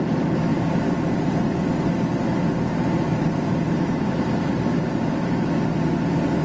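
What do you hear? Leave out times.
Van's RV-9 light aircraft's piston engine and propeller running at a steady setting.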